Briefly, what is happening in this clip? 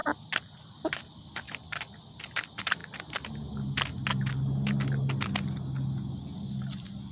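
Hens pecking pellets from a plastic feeder: a steady run of sharp beak taps.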